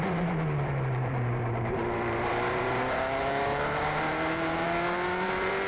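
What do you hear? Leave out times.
Formula 3 car's four-cylinder racing engine at full throttle, heard from the onboard camera.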